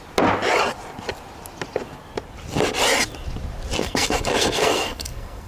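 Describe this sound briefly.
Heavy cleaver cutting raw lamb and fat on a wooden cutting board: irregular sharp knocks of the blade hitting the board, in short runs with pauses between them.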